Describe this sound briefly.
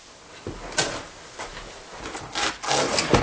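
Tools and materials being handled by hand: an irregular run of short rubbing, scraping and clattering noises.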